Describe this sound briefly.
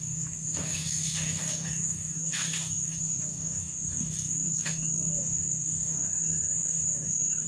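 Steady high insect buzz from the flooded forest. Over it are drips, light splashes and knocks as a gillnet is paid out from a wooden canoe.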